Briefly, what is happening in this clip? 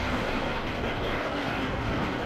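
Wooden roller coaster train rumbling and rattling over its wooden track at speed.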